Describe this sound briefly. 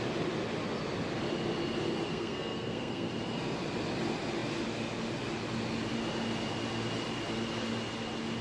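R46 subway train standing at the platform with its doors open, its equipment giving a loud, steady hum and whir with a few steady tones that come and go.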